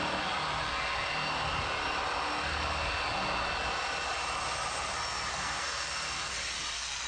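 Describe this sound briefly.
Corded electric jigsaw running steadily as its blade cuts a curve through pink extruded polystyrene foam board.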